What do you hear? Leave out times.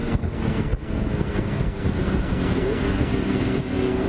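Honda CBR600F4 inline-four motorcycle engine running at steady cruising revs, heard from the rider's seat with wind rush.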